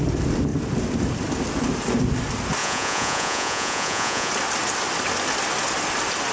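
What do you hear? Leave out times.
Steady rain falling on leaves.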